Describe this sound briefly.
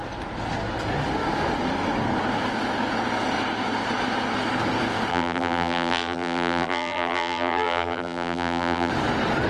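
Heavy equipment's diesel engines running under load while a derailed freight car is dragged and hoisted upright, with steady metal scraping and grinding.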